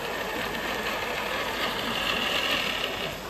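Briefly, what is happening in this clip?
Steady rush of a fast-flowing creek, with the faint whine of a small RC crawler's electric motor and gears over it as the truck drives along the bank.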